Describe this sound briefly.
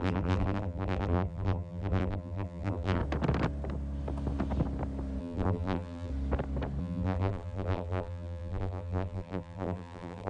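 Car engine running at varying speed on a steep downhill road.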